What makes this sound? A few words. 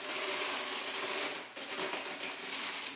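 brass cases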